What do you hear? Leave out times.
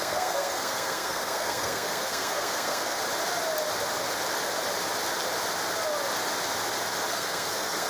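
Torrential rain pouring down in a steady, dense hiss.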